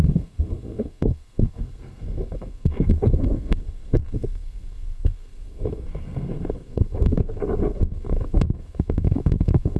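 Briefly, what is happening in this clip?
Muffled underwater sound picked up by a submerged camera: irregular surges of low rumbling water movement, with many sharp clicks and ticks scattered through it.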